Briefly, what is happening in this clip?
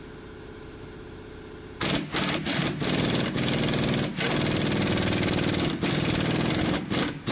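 Cordless power tool driving a socket on an extension at the rear brake caliper bracket bolts. It runs in two short bursts that wind down in pitch as they stop.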